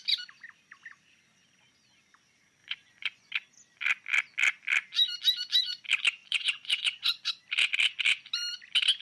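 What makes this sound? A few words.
songbird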